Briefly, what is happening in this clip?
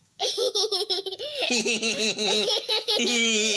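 Two people laughing in bursts of quick pulses, broken by short pauses.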